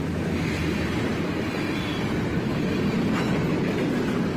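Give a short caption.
Freight train of tank cars and covered hoppers rolling past close by at speed: a loud, steady rumble of the cars with wheels clacking over rail joints.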